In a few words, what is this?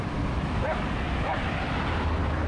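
dog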